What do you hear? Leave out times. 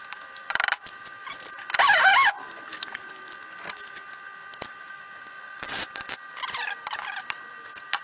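Hand tools clinking, knocking and scraping on the steel of a car's wheel arch, with a few short metallic squeals.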